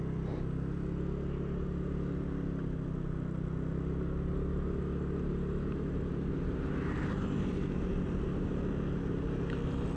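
Motorcycle engine running steadily while riding, briefly a little louder about six and a half to seven and a half seconds in.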